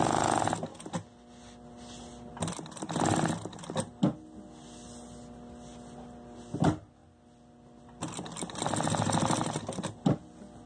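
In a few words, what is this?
sewing machine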